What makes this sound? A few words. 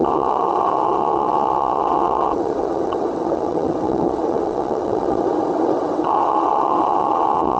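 seashore ambience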